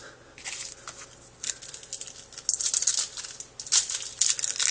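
Foil wrapper of a trading-card pack crinkling and tearing as the pack is opened. It comes as irregular crackly rustles that grow busier in the second half.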